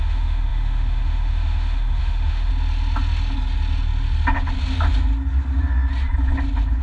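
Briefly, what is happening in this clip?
Renault Mégane N4 rally car's four-cylinder engine idling steadily, heard from inside the cabin.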